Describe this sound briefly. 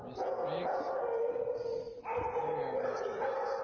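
Shelter dogs barking and howling together in long stretches.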